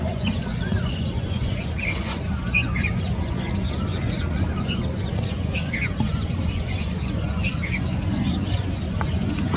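Many birds chirping and calling, short high chirps mixed with lower wavering calls, over a steady low rumble.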